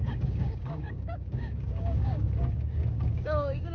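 Low, steady engine and road rumble inside a moving minibus cabin.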